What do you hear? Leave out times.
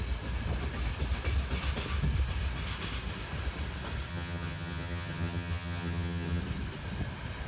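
Train of railway tank cars rolling past.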